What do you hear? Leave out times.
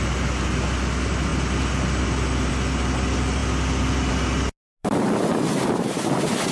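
Steady engine and road rumble inside a moving vehicle.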